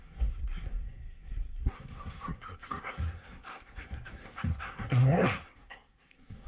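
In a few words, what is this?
dog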